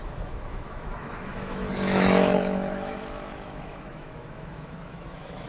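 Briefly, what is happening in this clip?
Road traffic heard from a driving car.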